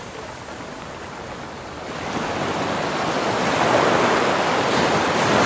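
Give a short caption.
Ocean waves.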